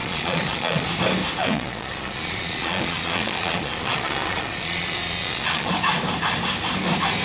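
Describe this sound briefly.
Handheld gas soldering torch with its blue flame hissing steadily, while silver bezel mountings are soldered on the board. Irregular small clicks and knocks sound through it.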